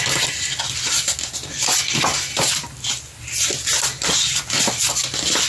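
Paper handling: sticker-book pages being leafed through, soft rustles and flicks at an uneven pace, a few of them sharper.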